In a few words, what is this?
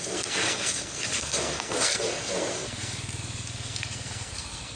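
rooster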